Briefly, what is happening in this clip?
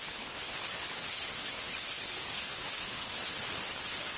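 Steady, loud rush of airflow on the microphone of a wing-mounted camera in flight. It is an even hiss, strongest in the high register, and no engine tone or other distinct sound stands out above it.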